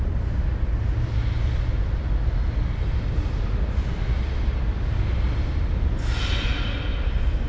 Muzeum hlavniho mesta Prahy
Cracking wooden floor at the Municipal Prague Museum. The museum was almost empty.